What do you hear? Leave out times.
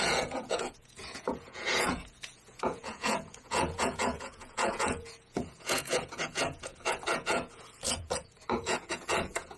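Hand carving gouge slicing into cottonwood bark: a run of short, crisp paring cuts in quick clusters, with brief pauses between.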